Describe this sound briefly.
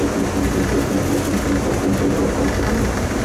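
Steady rumble and rattle of a passenger train rolling along the track, heard from inside a coach of Amtrak's Coast Starlight.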